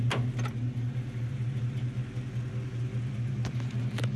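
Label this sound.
car engine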